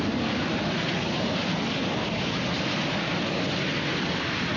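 Jet airliner's engines running loud and steady as it rolls down the runway just after landing.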